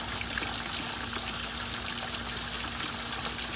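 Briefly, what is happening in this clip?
Garden waterfall: water trickling and splashing in thin streams down a mossy stacked-stone wall into a pond, steady and unbroken, with a faint steady low hum underneath.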